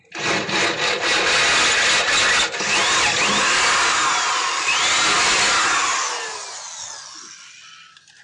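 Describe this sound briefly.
Hand-held variable-speed electric drill boring through the steel floor of a truck battery box.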